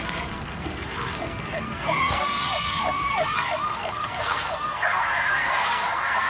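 Fire engine siren in a fast yelping wail, its pitch sweeping up and down about two and a half times a second; it comes in about a second in and gets louder about two seconds in, with a brief hissing burst.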